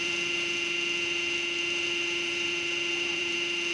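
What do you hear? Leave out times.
Hydraulic test bench power unit running steadily under load, a constant high-pitched pump whine with several fixed tones, as it strokes a long telescopic hydraulic cylinder.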